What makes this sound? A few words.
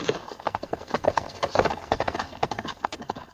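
horse hooves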